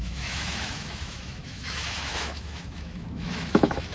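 Dry fallen leaves rustling in swells as they are gathered up by hand, with a brief knocking clatter near the end.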